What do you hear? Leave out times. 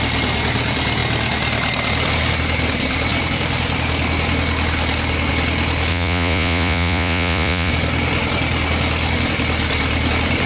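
Rover Meteorite Mk204 18-litre V8 petrol engine starting.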